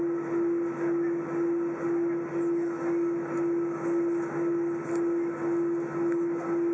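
Jet aircraft engine hum, a strong steady tone that swells and dips evenly about two to three times a second.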